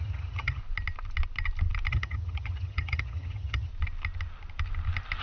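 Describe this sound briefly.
Mountain bike riding fast along a gravel singletrack, heard from a camera on the rider: a steady low rumble of wind on the microphone, with tyres crunching over gravel and the bike rattling over bumps.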